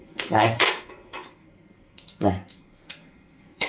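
Self-adjusting locking pliers clamping onto a steel hex nut: a few light metal clicks in the second half, then one sharp click near the end as the jaws lock onto the nut.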